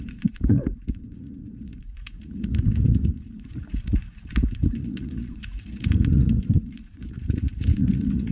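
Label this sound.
water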